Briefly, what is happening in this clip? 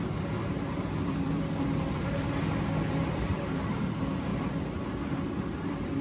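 Self-propelled forage harvester running steadily as it chops standing corn for silage: a steady engine drone with a few held low tones.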